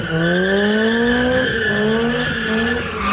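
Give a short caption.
Drift car sliding in circles.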